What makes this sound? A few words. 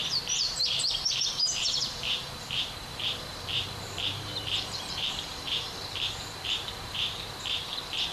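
insect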